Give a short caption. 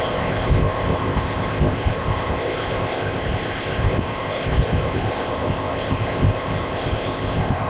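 Steady mechanical drone of barn machinery, with a constant hum and a fainter, higher tone held above it.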